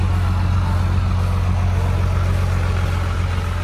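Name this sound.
engine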